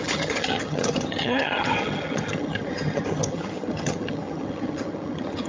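Handling noise from a plastic model car and the camera being moved about close to the microphone: a cluster of light clicks, taps and a short rustle in the first two seconds, then a few scattered ticks.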